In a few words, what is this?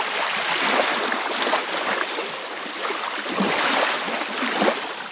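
waves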